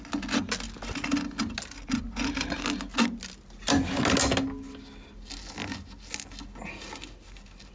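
Hands handling a rubber boiler hose and a screwdriver among the boiler's pipework: short clicks and rubbing, with one louder knock and scrape about four seconds in.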